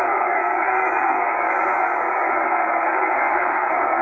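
Tecsun H-501X shortwave receiver in upper sideband giving a steady static hiss while it is tuned across empty frequencies around 8.8 MHz, its top cut off by the narrow sideband filter.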